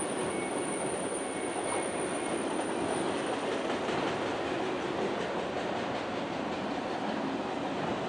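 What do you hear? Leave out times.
Freight train's autorack cars rolling past.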